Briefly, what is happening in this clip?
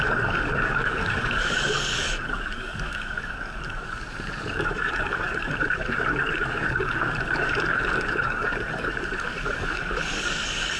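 Underwater sound on a scuba dive.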